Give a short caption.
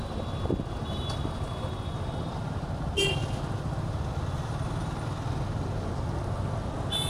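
City road traffic heard while riding: a steady rumble of engine and road noise, with several short vehicle horn toots from the surrounding traffic.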